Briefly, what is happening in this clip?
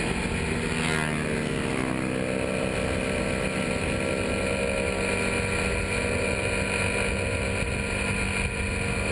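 Single-cylinder engine of a Suzuki Raider 150 motorcycle running at road speed, heard from on the bike with steady wind rush.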